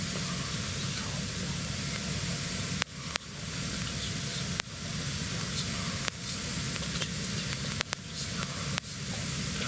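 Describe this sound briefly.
Steady hiss of background noise, cut by several brief, sudden dropouts.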